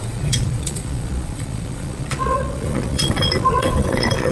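Small metal parts of a Barient winch top and a Winchmate self-tailing kit clicking and clinking under hand and tool as the kit is fitted. A few scattered clicks at first, then a quicker run of ticks and short metallic rings in the last second and a half, over a low steady hum.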